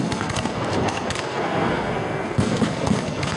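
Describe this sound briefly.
Aerial fireworks display: shells bursting and crackling in rapid succession, a dense unbroken run of bangs.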